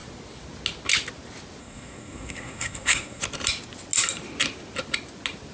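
Small sharp clicks and scrapes of metal parts being handled as the end cap is fitted onto the brass end of a Precihole PX100 air rifle's tube: about ten irregular ticks, the loudest about four seconds in.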